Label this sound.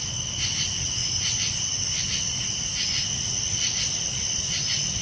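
cricket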